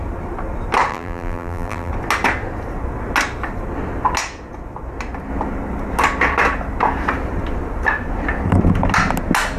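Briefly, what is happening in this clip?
Irregular sharp metallic clicks and snaps from a freshly assembled AR-15 rifle being handled.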